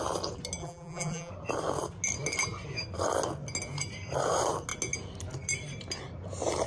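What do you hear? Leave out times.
Repeated clinks of a metal spoon against a glass, each ringing briefly at a high pitch, with short breathy mouth sounds between them.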